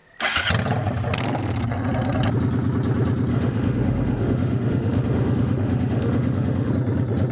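Motorcycle engine being started: the electric starter cranks briefly and the engine catches about half a second in, then settles into a steady idle.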